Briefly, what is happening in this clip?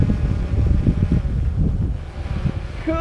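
Gusty wind buffeting the microphone in uneven low rumbles.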